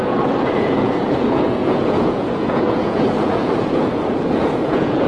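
Loud, steady rumble and clatter echoing through an underground metro station.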